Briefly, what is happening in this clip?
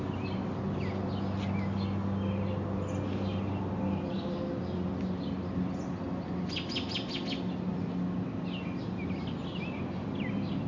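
Wild birds chirping and calling throughout.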